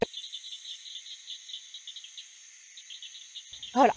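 Crickets chirping in a quick pulsing rhythm over a steady high insect buzz. A loud, low sound cuts off abruptly at the very start.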